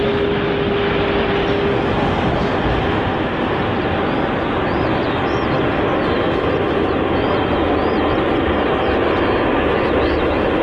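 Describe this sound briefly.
Boeing 777 jet engines running loud and steady as the airliner moves past.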